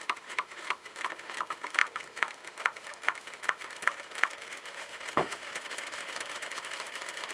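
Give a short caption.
Drink-can Stirling engines running on hot water, their wire cranks and flywheels clicking.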